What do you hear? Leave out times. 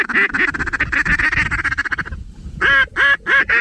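Mallard duck call blown close by, calling to incoming ducks.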